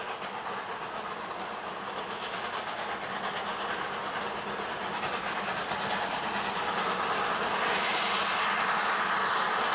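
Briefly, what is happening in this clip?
Steam-hauled passenger train passing.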